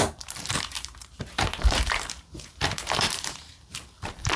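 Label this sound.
slime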